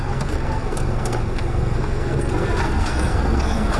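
Honda Click scooter's single-cylinder engine idling steadily while warming up, with a few light clicks over it.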